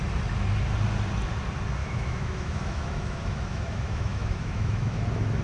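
Steady low rumble of road traffic on the flyover overhead.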